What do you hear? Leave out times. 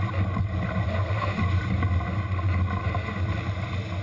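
Wind and water rushing over a camera mounted on an International Moth sailing dinghy sailing fast downwind, with a steady low rumble of buffeting and spray.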